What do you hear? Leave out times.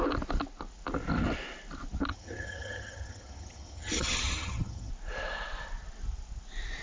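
A hiker breathing hard while scrambling up steep rock, with frequent scuffs, knocks and clicks from boots, hands and the handheld camera against the rock.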